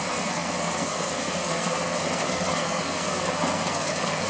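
Off-road pickup truck's engine running steadily at idle.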